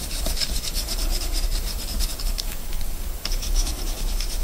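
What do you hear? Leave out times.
Watercolour pencil scratching across embossed watercolour paper in stretches of short strokes, with brief pauses between them.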